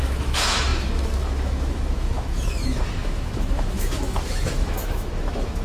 Massy, Gare RER Massy-Palaiseau, passerelle - Gare RER Massy-Palaiseau, Massy, passerelle
France, Massy, RER B
Massy, France, 10 September 2009, 18:35